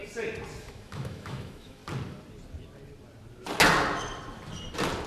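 Squash ball being hit in a rally: three sharp cracks of racket and ball off the court walls, the first about three and a half seconds in and the last two close together, each ringing on briefly. Before the hits, spectators murmur in the background.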